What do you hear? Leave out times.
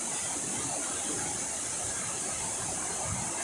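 Water cascading down a stepped stone weir: a steady rushing hiss that holds at an even level throughout.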